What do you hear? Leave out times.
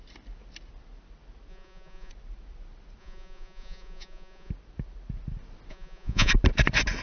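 A redfish being taken out of a landing net on a plastic kayak deck: scattered light taps and scrapes of net, hands and fish.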